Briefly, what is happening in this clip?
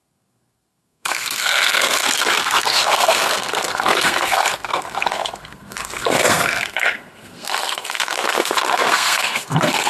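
Paper liners and cardboard takeaway boxes crinkling and rustling loudly as they are handled and opened.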